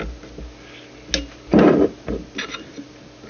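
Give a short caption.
Scattered handling noise as a trimming tool and hand work a preset on a CB radio's circuit board: a few soft knocks and rubs.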